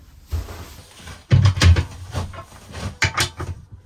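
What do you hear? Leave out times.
Handling sounds at a stopped wood lathe.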